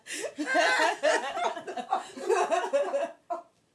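A woman laughing with excited, wordless exclamations in quick bursts, stopping about three and a half seconds in.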